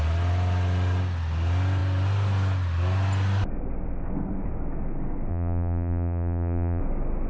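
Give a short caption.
Lifted Toyota pickup's engine running under load as it crawls over a dirt mound.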